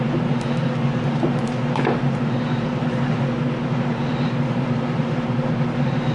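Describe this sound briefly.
Steady low machine hum, with a few sharp clicks as cured resin petri dishes are flexed out of a silicone mold.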